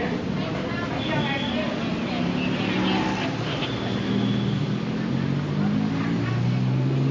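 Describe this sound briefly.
Busy city street ambience: car and motorbike traffic running with people talking nearby.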